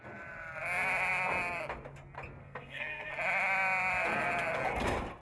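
Sheep bleating: two long, quavering bleats, followed by a sharp knock about four and a half seconds in, after which the sound cuts off suddenly.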